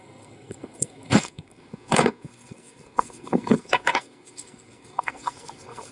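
Hands handling a small chrome revolver-shaped oil lighter and wiping it with a paper tissue: irregular sharp clicks of metal parts and crinkling rustles of the tissue. The loudest come in bunches through the middle, with fainter ones near the end.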